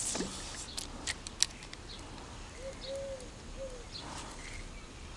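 A bird cooing once: three low notes, the middle one the longest, about three seconds in. A few sharp clicks come a second or so before it.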